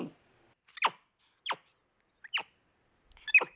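Capuchin monkey giving four short, sharp calls about a second apart, each falling steeply in pitch, after a brief lower sound near the start.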